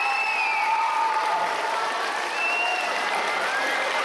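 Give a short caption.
Steady applause from an audience in a large gym, with high voices calling out over the clapping.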